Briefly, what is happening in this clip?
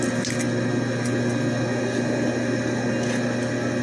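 Steady electrical machinery hum, with light clicks and taps as filter-drier cores and metal parts are handled and set in place.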